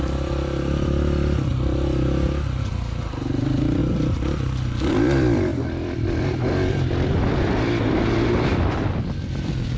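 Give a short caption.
Dirt bike engine running under the rider, revving up and down repeatedly as the bike is ridden over rough trail, with rattles and knocks from the bike.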